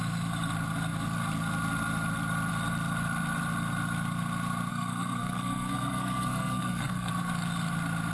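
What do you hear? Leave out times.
Motorcycle engine running steadily under way, heard from a camera mounted on the bike. Its pitch rises and falls gently with the throttle through the bends.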